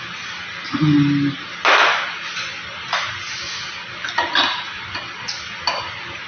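A sharp clink about two seconds in, then several lighter clinks and knocks of a drinking glass and tableware against a glass-topped table. A brief low hum comes shortly before the first clink.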